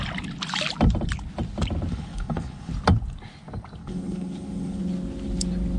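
Irregular knocks and splashy water sounds against a plastic fishing kayak as a small pike is put back over the side. About three and a half seconds in, a steady low hum starts and holds.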